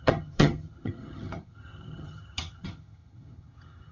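Handling knocks and clatters of a plastic WiFi extender and its power cord on a wooden table. There are a handful of sharp knocks, the two loudest in the first second and two more near the three-second mark.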